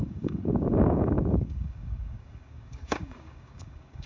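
A tennis ball bouncing on a hard court, then one sharp crack of a racket striking the ball on a serve about three seconds in. Low rumbling wind noise on the microphone runs through the first half and dies away.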